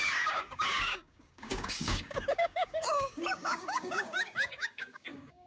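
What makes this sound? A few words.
laundry basket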